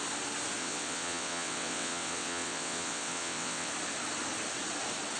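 Small decorative waterfall in a display, water falling and splashing in a steady, even rush.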